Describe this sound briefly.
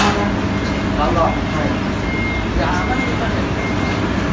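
Indistinct voices of people in a shop over a steady background hum.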